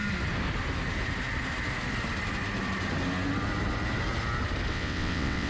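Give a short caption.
Rotax Max Junior 125cc two-stroke kart engine running hard at speed, its pitch repeatedly climbing and dropping as the throttle is opened and closed.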